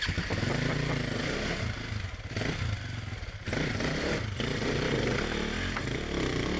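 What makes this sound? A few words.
motorcycle engine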